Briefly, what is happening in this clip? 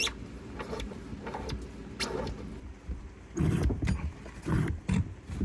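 Handling noises around heavy battery cables in rubber floor grommets: irregular rubbing, scraping and knocks.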